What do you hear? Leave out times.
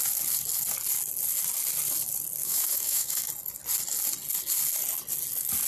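Scissors snipping through fresh watercress stems and leaves.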